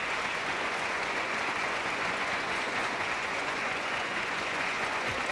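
A large audience applauding steadily and without a break.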